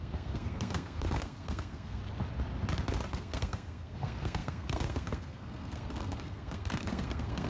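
Aerial firework shells bursting one after another, sharp bangs over a continuous low rumble. The bangs crowd into a rapid volley near the end.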